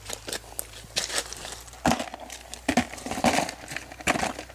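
Plastic crayfish trap handled and shaken upside down over a plastic bucket, its mesh knocking and crayfish clattering out. It makes a run of irregular clicks and knocks, louder from about two seconds in.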